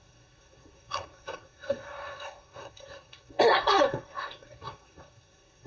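A boy coughing and clearing his throat in a string of short coughs, the two loudest about three and a half seconds in.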